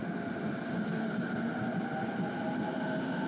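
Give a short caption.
JR East 209-series electric train pulling out and accelerating past.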